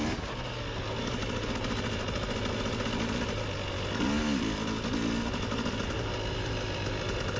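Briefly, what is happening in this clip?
Dirt bike engine running while riding along a trail, rising in pitch as it revs up several times between stretches of steady running, with wind and tyre noise throughout.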